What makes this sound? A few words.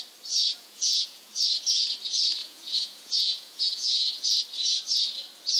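animal calls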